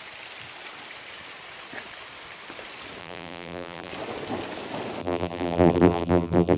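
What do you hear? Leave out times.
Rain falling.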